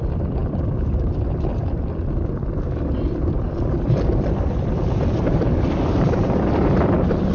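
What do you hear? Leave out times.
Steady, deep rushing rumble of a churning lava lake, with a few faint crackles.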